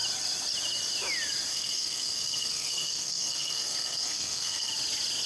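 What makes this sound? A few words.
rooster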